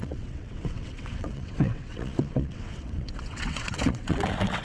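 Hard knocks against a kayak hull, then water splashing and streaming from about three and a half seconds in, as a lobster hoop net is hauled up out of the water beside the kayak. A low rumble runs underneath.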